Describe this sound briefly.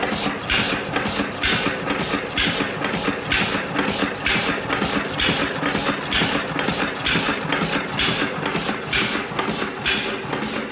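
Dudbridge 3 hp single-cylinder horizontal gas engine of about 1900 running steadily.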